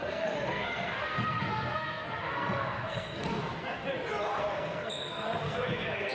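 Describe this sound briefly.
A group of students talking and calling out over one another in a large echoing sports hall, with running footsteps and a few brief sneaker squeaks on the court floor as they play a chasing game.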